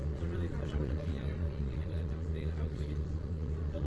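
Bus engine idling with a steady low drone, heard from inside the bus with faint passenger voices in the background.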